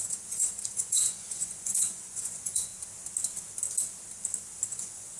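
Bangles clinking in short, irregular clicks, several a second, as hands knead a stiff maida dough.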